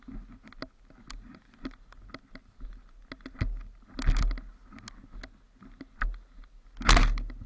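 Crunching and brushing of snow with knocks of handling, as the camera is carried through deep snow and pushed against snow-laden branches. There are several heavy bumps, the strongest near the end.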